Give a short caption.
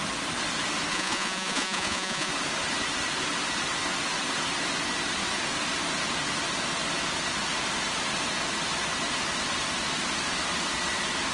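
Touchless automatic car wash machine running with a loud, steady rushing noise and a thin high whine.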